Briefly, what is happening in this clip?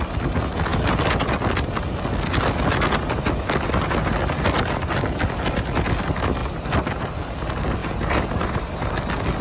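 Wind buffeting the microphone in gusty, irregular thumps at an open window of a moving truck, over steady road and engine noise.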